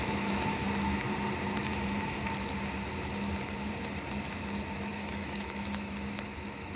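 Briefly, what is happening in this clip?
Electric regional train pulling away and fading into the distance: a steady hum and faint whine slowly dying down under a hiss of rain on wet ground.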